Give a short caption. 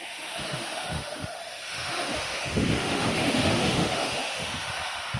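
Small sea waves breaking and washing up a dark pebble beach.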